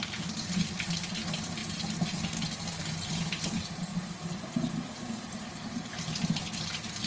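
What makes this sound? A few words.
faucet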